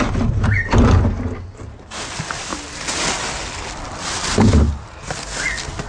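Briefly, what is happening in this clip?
Rubbish being handled in plastic wheelie bins.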